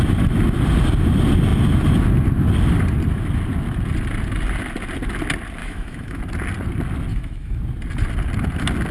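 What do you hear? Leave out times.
Wind buffeting the microphone of a helmet camera and mountain-bike tyres rolling over loose gravel and dirt on a fast downhill run, a dense low rumble.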